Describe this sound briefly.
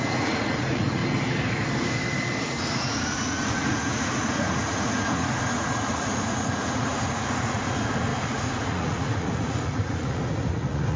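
Jet airliner engines at takeoff power.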